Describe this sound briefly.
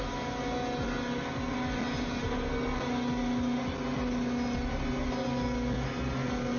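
Dekcel DEK-1625M cardboard cutting plotter running as its knife head cuts 6 mm cardboard.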